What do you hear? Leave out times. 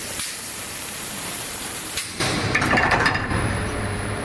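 400-ton hydraulic injection moulding machine running through a moulding cycle: a steady hum.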